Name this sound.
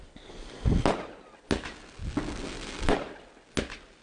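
fireworks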